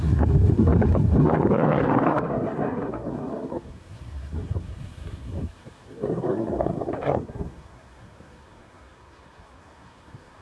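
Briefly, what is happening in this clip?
Wind gusting across the microphone in three loud rumbling bursts, with a quieter steady hiss of wind and small waves on the shore between them.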